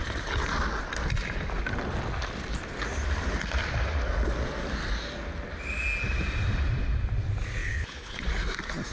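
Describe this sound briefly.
Ice hockey rink sounds: skates scraping and carving on the ice, with scattered clacks of sticks and puck.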